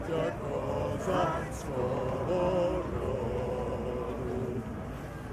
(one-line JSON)
{"title": "Av. des Arts, Saint-Josse-ten-Noode, Belgique - Demonstration - songs for Ukraine", "date": "2022-03-06 14:12:00", "description": "Songs - hymns.\nTech Note : Ambeo Smart Headset binaural → iPhone, listen with headphones.", "latitude": "50.85", "longitude": "4.37", "altitude": "66", "timezone": "Europe/Brussels"}